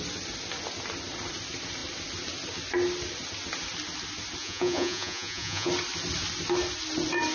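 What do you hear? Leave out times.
Shredded cabbage sizzling steadily in oil in a non-stick kadai.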